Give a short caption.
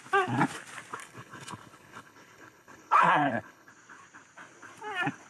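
Dogs worrying a downed wild boar, giving three short calls that fall in pitch.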